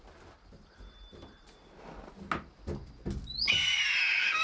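A few light knocks, then about three and a half seconds in a hawk gives a loud, harsh scream lasting about a second.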